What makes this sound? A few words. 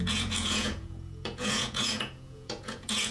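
file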